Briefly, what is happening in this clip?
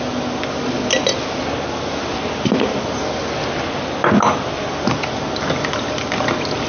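A plastic spoon scrapes and clinks in a glass jar of salt.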